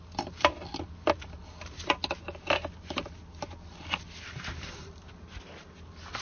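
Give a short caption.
Channel-lock pliers working a brass faucet loose from a plastic sink.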